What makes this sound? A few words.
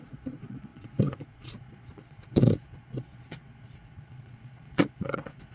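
glue spray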